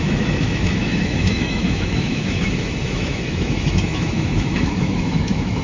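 Passenger train coaches rolling past on the adjacent track: a steady rumble of steel wheels on the rails with faint clicks, easing a little near the end as the last coach goes by.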